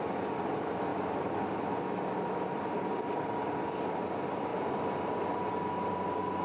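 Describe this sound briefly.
Steady drone of a Saab 340B's twin turboprop engines and propellers, heard inside the cabin on the landing approach.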